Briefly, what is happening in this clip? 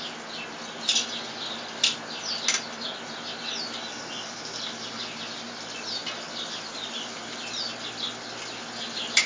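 Potato slices sizzling as they are laid on a hot gas grill grate, with a few sharp clicks of metal tongs against the grate and plate. Small birds chirp throughout.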